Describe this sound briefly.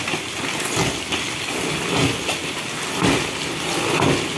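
Pulp-cardboard egg-tray dividers in a dubia roach bin rustling and scraping as a hand shifts them.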